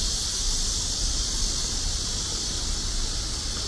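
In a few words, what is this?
insects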